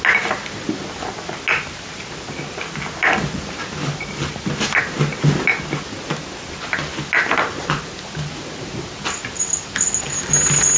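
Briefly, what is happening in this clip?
Maine Coon kittens at play with toys, batting at a plastic ball-track toy: irregular light knocks, taps and scuffles of paws and toys.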